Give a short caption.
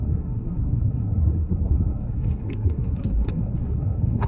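Steady low rumble like a car interior with the engine running.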